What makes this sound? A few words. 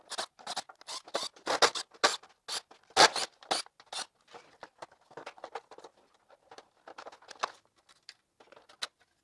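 plastic parts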